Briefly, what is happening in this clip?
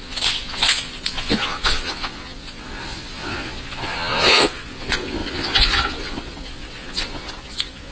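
Spiny lobster shells crackling and snapping as they are twisted and pulled apart by hand, in irregular sharp cracks.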